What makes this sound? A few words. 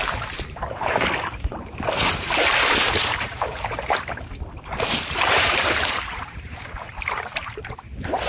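water splashing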